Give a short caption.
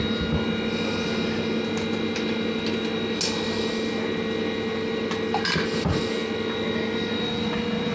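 Steady electrical hum from the welding equipment, with a few sharp knocks and clicks as the orbital welding head is handled and opened on the welded metal tube.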